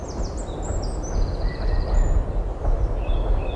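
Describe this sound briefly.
Woodland ambience: small birds chirping and singing over a low, steady rumble of wind.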